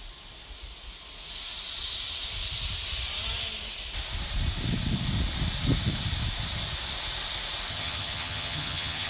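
Steam hissing loudly from the cylinder drain cocks of a 116-year-old tank steam locomotive as it moves slowly off. The hiss starts about one and a half seconds in and cuts off suddenly near the end, with a low rumble in the middle.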